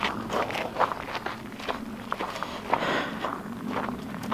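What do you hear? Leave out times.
Footsteps crunching on dry, gravelly desert ground as a person walks over to a target.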